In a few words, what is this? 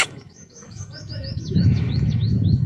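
bird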